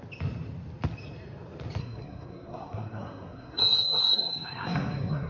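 A referee's whistle blows once, a single steady shrill note lasting under a second, about three and a half seconds in. Before it come a couple of sharp thuds of a volleyball bounced on the court floor, with voices around.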